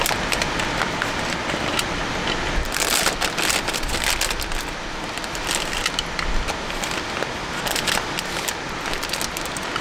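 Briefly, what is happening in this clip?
Plastic snack pouches crinkling and small crackers and snacks tipped out onto a wooden plate, with many small clicks as they land.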